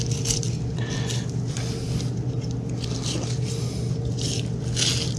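Knife blade crunching and scraping through the flesh, scales and backbone of a freshwater drum being filleted, in short irregular strokes, over a steady low hum.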